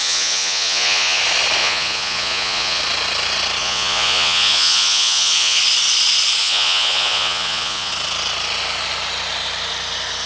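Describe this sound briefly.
A one-cylinder LEGO vacuum engine running on suction: its plastic parts clatter rapidly over a steady hiss of drawn air. The clatter stops and picks up again several times.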